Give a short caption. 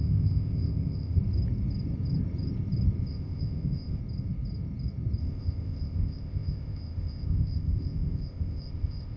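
Low, continuous rumble of distant thunder rolling on and off, with crickets chirping in a steady, even pulse.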